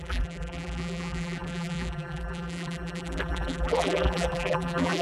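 Low wind rumble on the camera microphone over moving water. In the last couple of seconds come faint splashes and small handling clicks as a hooked smallmouth bass is played in to the bank on a spinning reel.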